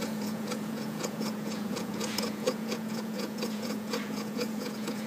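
A run of faint, irregular clicks from the red plastic cap of a tile-leveling clip being twisted down its metal spindle to press the tile edges level, over a steady low hum.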